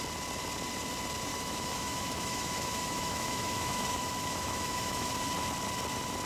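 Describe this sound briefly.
UH-60 Black Hawk helicopter in level flight, heard from inside the cabin: a constant engine and rotor noise with a steady high whine over it.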